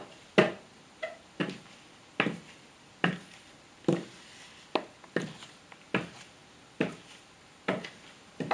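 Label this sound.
high heels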